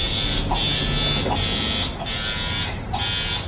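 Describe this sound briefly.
Electric tattoo machine buzzing steadily while tattooing, with two brief stops.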